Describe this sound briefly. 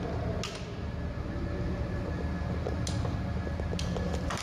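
A few sharp metal clicks and taps of a hand tool working on a bolt on the underside of a scooter engine.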